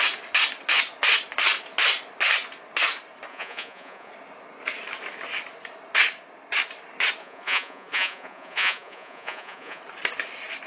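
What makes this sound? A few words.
knife cutting paper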